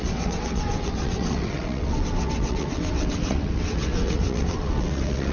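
Fingernails being filed or buffed, a continuous scratchy rasping of quick repeated strokes.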